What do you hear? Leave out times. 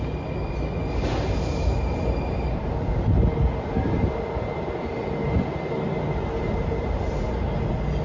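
Washington Metro train arriving at an elevated station, its cars rolling past with steady rumbling wheel noise and a faint high whine.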